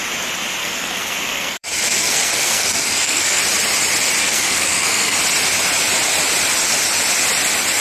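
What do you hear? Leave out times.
Water rushing and splashing down a waterfall's rock steps, a steady, even roar.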